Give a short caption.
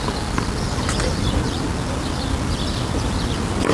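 Tennis ball struck by rackets.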